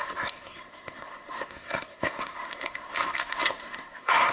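Plastic packaging crinkling and rustling in short, irregular bursts as accessories are handled and lifted out of a box, with one louder rustle near the end.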